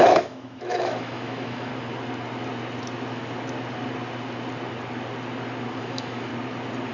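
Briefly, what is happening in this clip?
Blendtec commercial blender pulsing mango chunks into purée.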